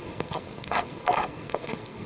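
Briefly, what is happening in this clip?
Small campfire crackling with sharp pops.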